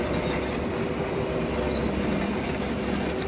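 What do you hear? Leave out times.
Tracked excavators working rock: a steady diesel engine and hydraulic hum under a continuous rattling clatter of stone and steel.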